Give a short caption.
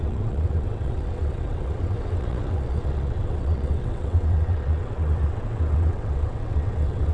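Union Pacific double-stack intermodal freight train rolling past, a steady low rumble of its wheels and well cars on the track.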